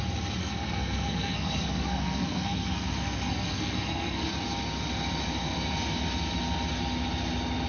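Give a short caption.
Union Pacific double-stack intermodal train passing.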